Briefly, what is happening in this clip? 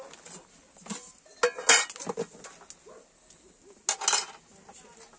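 Metal cookware clinking: a spoon and metal pots and pans knocking against each other in a few short ringing clinks.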